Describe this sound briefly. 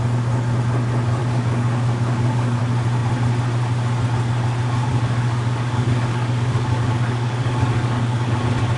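Old washing machine on its spin cycle, the motor and drum running with a steady, unbroken hum.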